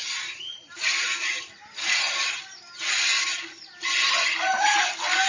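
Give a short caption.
Milk squirting from a cow's teats into a metal pot during hand milking.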